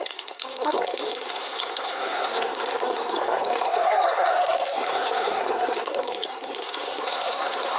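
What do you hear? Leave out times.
Thin plastic bottles being handled and cut: irregular crackling and clicking of the plastic.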